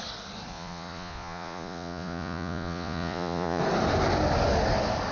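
Road traffic noise: a semi-truck drives past close by on the highway, its engine rumble and tyre noise swelling to a peak about three and a half seconds in.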